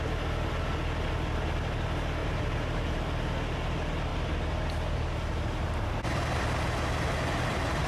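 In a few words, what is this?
truck engine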